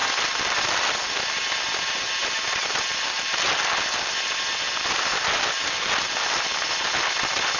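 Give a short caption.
Steady dense crackling hiss with many tiny clicks, the outdoor quayside ambience sped up in a time-lapse.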